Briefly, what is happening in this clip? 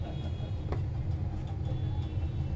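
Steady low rumble of road traffic.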